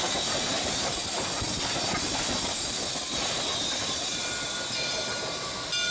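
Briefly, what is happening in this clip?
Steam locomotive and train passing close by, a dense running and rail noise.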